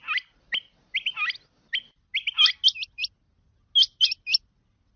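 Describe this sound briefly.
Rain quail calling: short, sharp, high whistled notes, repeated in quick twos and threes.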